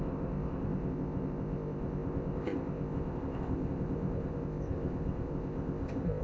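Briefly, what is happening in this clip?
Airliner cabin noise in cruise: a steady drone of engines and airflow with a constant hum.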